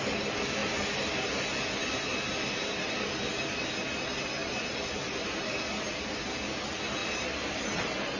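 Band sawmill machinery running steadily, a constant loud whir of the saw and its motors with a faint high whine over it.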